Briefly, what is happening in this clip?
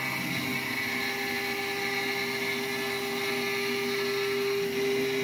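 Langmuir MR-1 CNC gantry mill cutting aluminum: the 8,000 RPM spindle drives an end mill through a full-width slot 0.040 in deep at 235 inches per minute, making a steady pitched cutting tone over a hiss of compressed air from the mist-coolant nozzle, which is run dry to blow the chips out.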